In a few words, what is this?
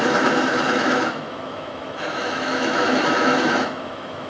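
wood lathe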